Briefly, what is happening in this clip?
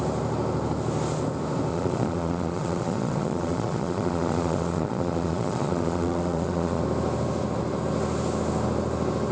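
Engine of a small fishing ferry running steadily under way, a constant low drone, with wind and water noise over it.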